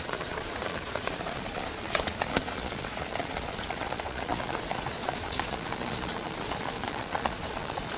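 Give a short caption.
Steady rain falling on a wet concrete lane and walls: an even hiss dotted with the ticks of many single drops.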